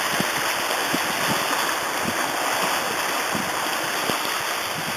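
Sea water lapping and slapping against a kayak in a light chop, over a steady hiss of wind and water.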